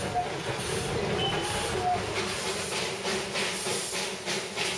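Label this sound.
steam locomotive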